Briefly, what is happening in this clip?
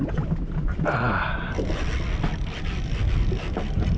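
Wind rumbling on the microphone and water slapping against a small boat's hull.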